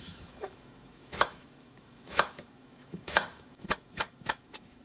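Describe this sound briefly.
Y-peeler scraping strips of rind off a Korean melon.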